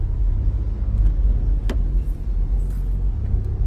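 A steady low rumble, with a single sharp click about two seconds in as a car's driver door is unlatched and opened, and faint light rattling.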